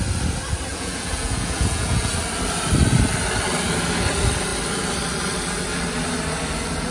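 Hexacopter drone on a DJI E2000 propulsion system, its six motors and propellers droning steadily in flight. Low buffeting rumbles come and go beneath it, loudest about two and a half seconds in.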